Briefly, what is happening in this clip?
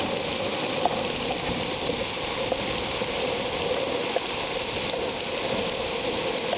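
Heavy rain falling steadily, a continuous hiss of rain on wet ground and running floodwater.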